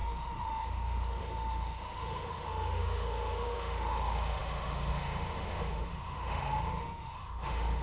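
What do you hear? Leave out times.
Oreck Orbiter orbital floor machine running steadily as its pad scrubs carpet: a constant motor hum with a tone near 1 kHz over a low rumble.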